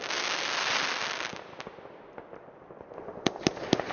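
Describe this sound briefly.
Consumer firework batteries firing.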